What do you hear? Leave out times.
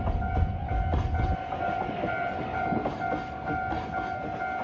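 Freight train's container flat wagons rolling past over a level crossing, wheels clicking over the rail joints.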